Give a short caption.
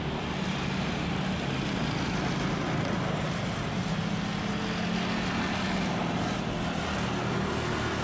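Boeing 787 jet engines running at approach power as the airliner comes in to land.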